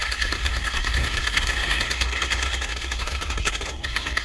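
Airsoft electric guns firing on full auto: a fast, even rattle of shots that keeps going and dies away near the end.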